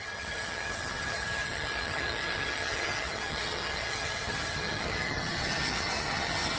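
Sukhoi Su-57 fighter taxiing, its twin AL-41F1 jet engines giving a steady rush with a thin high whine on top. The sound swells over the first second, and about five seconds in the whine rises slightly in pitch as a low rumble comes in.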